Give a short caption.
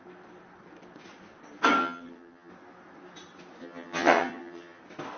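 Cookware and utensils handled at a kitchen stove.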